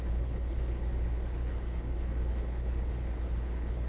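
Steady low hum with an even hiss underneath, unchanging throughout: room background noise, with a faint tick right at the start.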